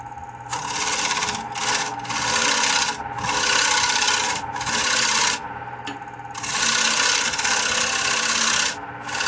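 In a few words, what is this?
wood lathe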